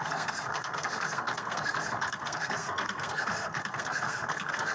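Single-cylinder S1100 diesel engine, converted to direct injection with a long injector nozzle, running steadily with a rapid, even diesel knock.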